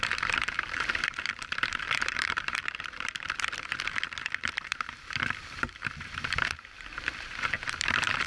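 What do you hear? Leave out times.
Dirt bike being ridden along a muddy trail, heard from its on-board camera: engine running steadily under a constant noisy rush with many small clicks and rattles.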